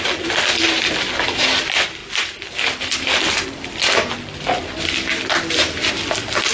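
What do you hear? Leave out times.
Bubble wrap crinkling and tearing as it is pulled off a soap dispenser by hand.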